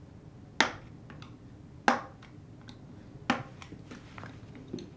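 Plastic retaining tabs of a Samsung dishwasher's middle duct holder clicking free as they are pried off the main duct with a small flathead screwdriver: three sharp clicks about a second and a half apart, with a few fainter ticks between them.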